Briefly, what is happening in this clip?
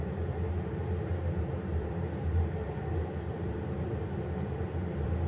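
A steady low mechanical hum, with no break or change.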